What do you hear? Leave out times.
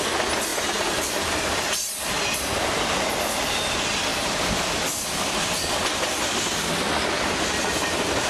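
Freight cars (tank cars and covered hoppers) rolling past at speed close by: the steady, loud noise of steel wheels running on the rails.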